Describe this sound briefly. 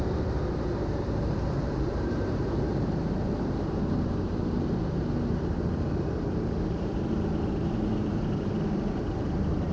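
Cockpit noise of an unblown piston-engined land-speed streamliner running on the salt: loud, steady engine, driveline and wind rumble.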